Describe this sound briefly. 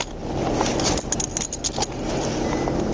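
Rustling and handling noise on a body microphone with metallic clinks, typical of handcuffs being put on a person lying on the ground.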